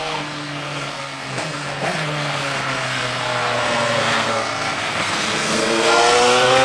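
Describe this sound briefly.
Honda RS250 two-stroke V-twin racing motorcycles at race speed, several engines overlapping, their pitch climbing through the revs and falling sharply several times at gear changes and as bikes pass.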